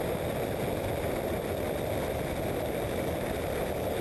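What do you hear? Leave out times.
Apollo Jet Star microlight trike's engine and pusher propeller running steadily in level cruise, buried in steady wind rush on the wing-mounted camera's microphone.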